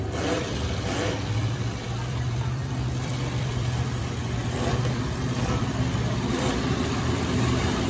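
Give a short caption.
Engines of several demolition derby pickup trucks running and revving.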